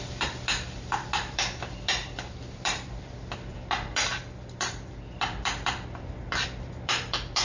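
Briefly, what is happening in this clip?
A utensil repeatedly knocking and scraping against a frying skillet, many sharp taps at an uneven pace.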